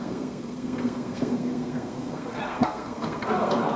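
Candlepin bowling ball rolling down the lane with a steady low rumble, then striking the pins with one sharp, hollow crack a little under three seconds in, followed by a few lighter knocks of falling pins. The hollow hit is the kind that leaves a pin spinning and still standing.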